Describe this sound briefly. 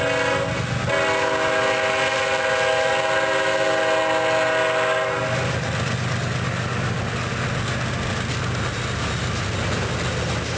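Double-stack intermodal freight train rolling past with a steady low rumble of wheels on rail.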